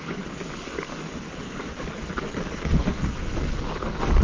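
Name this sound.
mountain bike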